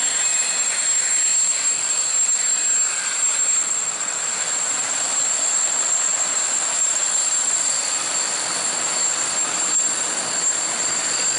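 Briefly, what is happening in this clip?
Breguet Atlantic's twin Rolls-Royce Tyne turboprops running as the aircraft taxis, a steady high-pitched turbine whine over the rush of the propellers.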